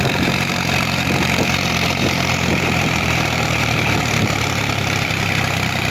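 Tractor engine running steadily as it pulls a heavily loaded trailer along the road.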